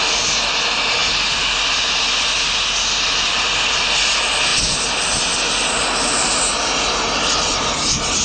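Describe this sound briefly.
Oxy-fuel cutting torch hissing steadily as its flame heats and cuts into the 3 to 4 inch steel shaft of an electric motor.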